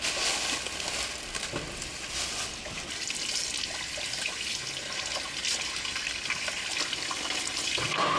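Tap water running into a stainless steel sink and splashing over whole zander as they are rinsed by hand. A short, louder knock comes near the end.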